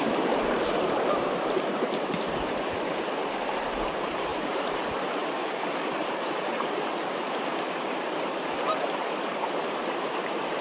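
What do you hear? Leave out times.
Steady rush of a river's current flowing over a rippled stretch of water.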